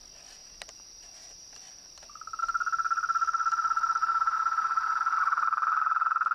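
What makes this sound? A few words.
frogs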